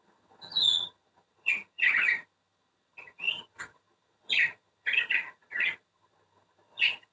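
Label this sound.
budgie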